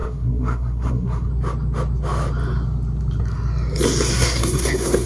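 Short puffs of breath blowing on a hot bite of instant noodles, then a long slurp of the noodles about four seconds in.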